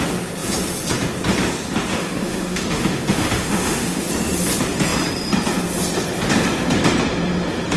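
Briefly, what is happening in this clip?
Long loaded engineering freight train hauled by a Class 66 diesel locomotive, with its two-stroke V12 engine, passing through.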